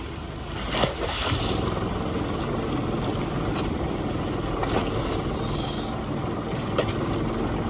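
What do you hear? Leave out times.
Fishing boat's engine running steadily, mixed with wind on the microphone and sea water washing along the hull.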